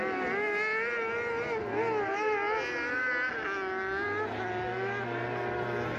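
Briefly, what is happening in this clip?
Several cross karts' high-revving motorcycle engines racing around a dirt circuit, their pitch rising and falling over and over as they accelerate and lift off for the corners.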